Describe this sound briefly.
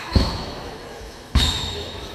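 Basketball bouncing on a wooden gym floor in a few heavy thuds, with sneakers squeaking and voices in the hall.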